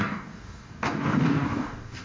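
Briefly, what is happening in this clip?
A handful of irregular sharp knocks and thuds.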